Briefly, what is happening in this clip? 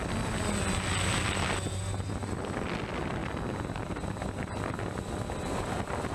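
DJI Phantom quadcopter's motors and propellers humming steadily, heard from the drone's own camera, with wind rushing over the microphone.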